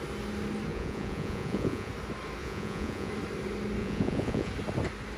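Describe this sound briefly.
Komatsu PC200 hydraulic excavator working, its diesel engine running under load as the bucket digs in water and the upper body swings.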